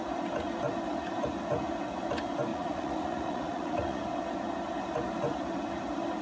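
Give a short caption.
CNC X2 mini mill's stepper motors humming steadily while energized.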